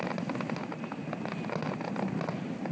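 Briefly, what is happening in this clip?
Aerial firework shells bursting.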